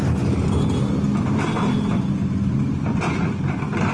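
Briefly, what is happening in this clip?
LiuGong crawler excavator's diesel engine running steadily under digging load, with spells of clanking and scraping as the bucket works through loose soil.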